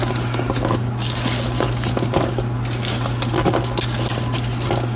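Aluminium foil crinkling and raw carrots and potato wedges shifting as a plastic-gloved hand tosses them on a foil-lined sheet pan: irregular light crackles and taps.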